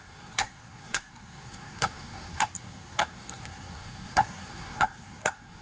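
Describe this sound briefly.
Kindling being chopped by hand at a fire pit: about fifteen sharp strikes at an uneven pace, each with a short ring.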